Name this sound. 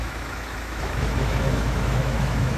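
vehicle engine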